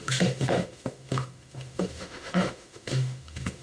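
Wooden spoon knocking and scraping against the sides of a plastic bucket while stirring a little oil and alcohol, in irregular clacks with two louder knocks, about a second in and halfway through.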